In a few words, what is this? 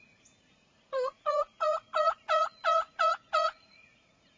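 turkey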